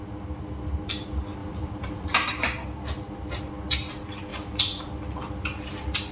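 Mouth sounds of a person eating: chewing, with about six short, sharp smacks or crunches spread a second or so apart over a faint steady hum.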